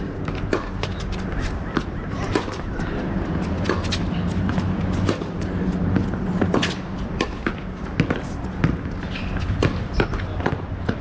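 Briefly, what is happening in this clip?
Tennis groundstroke rally on a hard court: sharp pops of racket strings hitting the ball and the ball bouncing, many times over, with a steady low rumble beneath.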